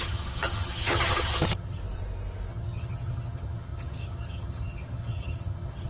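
A spatula stirring and scraping spice paste sizzling in a metal kadai, cut off about one and a half seconds in by a short loud thump. Then a quieter outdoor background with faint, scattered high bird chirps.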